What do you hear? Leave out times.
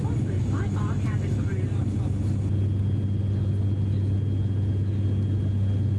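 Cabin drone of an ATR 72-600 turboprop in flight: a loud, deep, steady hum from its six-bladed propellers and engines, unchanging throughout.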